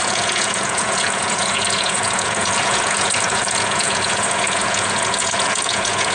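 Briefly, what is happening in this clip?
Tilapia (mujair) frying in shallow oil in a nonstick wok: a steady sizzle with many small crackling pops.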